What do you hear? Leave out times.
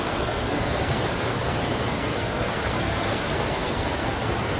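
Steady rush of water pumped in a thin sheet up the ride surface of a FlowRider sheet-wave machine.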